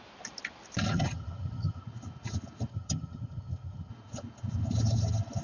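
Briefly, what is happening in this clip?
Blue tit inside a wooden nest box.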